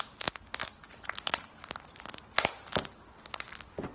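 Thick slime being squeezed and stretched by hand, giving an irregular string of short sharp pops and crackles.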